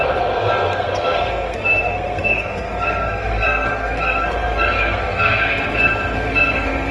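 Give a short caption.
HO scale model train running.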